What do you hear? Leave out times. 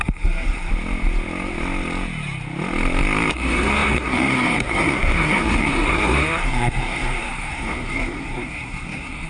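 Motocross dirt bike engine heard on board, revving hard and dropping back again and again as the rider shifts and works through the corners, with a few sharp knocks from the rough track.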